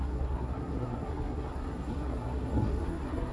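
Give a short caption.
Steady low drone of a car ferry's machinery, with a constant hum.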